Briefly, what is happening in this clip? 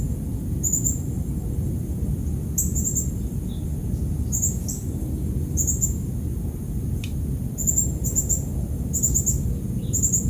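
Outdoor ambience.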